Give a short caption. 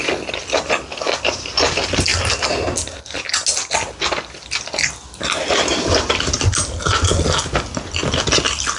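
Close-miked chewing of a mouthful of kimchi and rice: a dense run of small wet clicks and crunches, pausing briefly a few times.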